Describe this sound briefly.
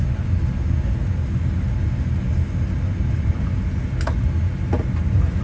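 Cabin noise of a Boeing 787-8 taxiing: a steady low rumble from the idling engines and the aircraft rolling over the taxiway.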